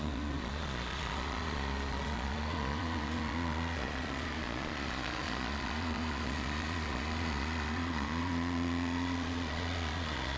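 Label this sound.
motorcycle engine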